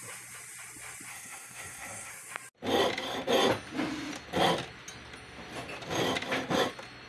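Jeweler's soldering torch hissing steadily for about three seconds. After a sudden cut, a jeweler's saw cuts through a small 18k gold piece at the wooden bench pin in about six short strokes, with a pause in the middle.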